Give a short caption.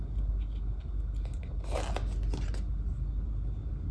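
Paper sticker sheet handled and a day-of-the-week sticker peeled off its backing with metal tweezers: soft rustles and scratches.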